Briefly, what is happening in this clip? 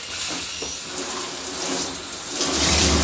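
Shower running.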